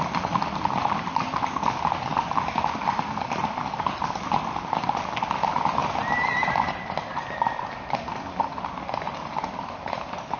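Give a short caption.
Hooves of a group of Icelandic horses clip-clopping on a wet paved road.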